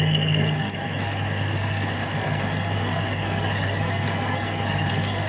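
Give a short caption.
Metal lathe running while a large twist drill in the tailstock cuts into solid stainless steel bar, with cutting fluid pouring over the drill. A steady machine hum throughout.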